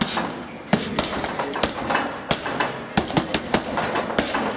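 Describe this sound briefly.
Boxing gloves punching a double-end bag.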